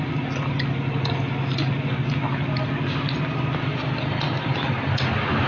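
Hand eating biryani from a steel plate: faint, scattered clicks and ticks of fingers and rice against the metal, over a steady low hum.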